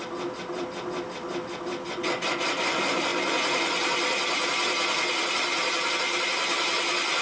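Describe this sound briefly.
Serdi valve-seat machine starting up and spinning a 90-degree carbide cutter that machines the cast-iron Pontiac 455 cylinder head for a hardened valve seat insert. The motor runs steadily with a hum.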